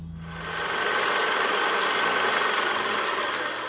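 The last low double-bass note dies away. About half a second in, a steady mechanical rattling noise takes over, holds evenly, and cuts off abruptly just after.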